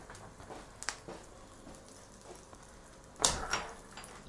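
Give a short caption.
A few light clicks and knocks.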